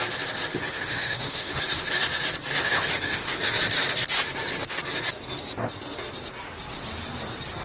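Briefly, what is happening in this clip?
A wire brush and steel wool scrubbing the wet, rusty cast-iron parts of an old clothes iron: a scratchy rasp of quick, repeated strokes.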